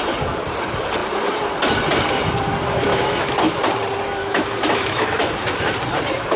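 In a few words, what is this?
train wheels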